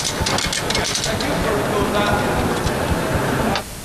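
A quick run of sharp clicks and rattles in the first second or so, then low background hiss with a single further click near the end.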